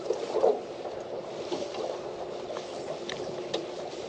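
Steady wash of water and wind around a small fishing boat, with a few short knocks and rustles as a caught snapper is lifted aboard on the line; the loudest knock comes about half a second in.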